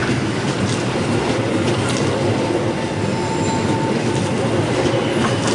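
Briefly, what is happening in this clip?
Executive Class passenger coaches rolling slowly past along the platform, with a steady rumble of wheels on rail.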